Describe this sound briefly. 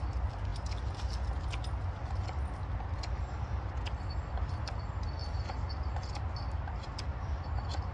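Knife whittling a point on a wooden stake: a run of short, uneven scraping clicks as each shaving comes off the wood, over a steady low rumble.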